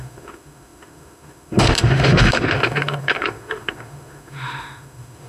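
Low-speed car collision: about one and a half seconds in, a sudden crunch as an Infiniti sedan hits the dashcam car, followed by about a second and a half of cracking and clattering that dies away.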